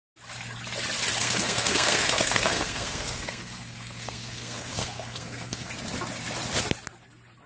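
Ducks bathing in a shallow pond: busy, crackling water splashing and dribbling, loudest in the first few seconds and dropping away sharply shortly before the end. A faint steady low hum runs underneath.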